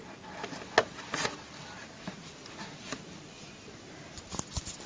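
A few light knocks and rustles as a small toy triple bunk bed is set down and shifted into place in a hamster cage, with a quick cluster of rustling taps near the end.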